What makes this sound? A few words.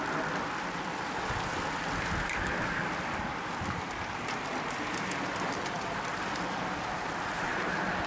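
bicycle peloton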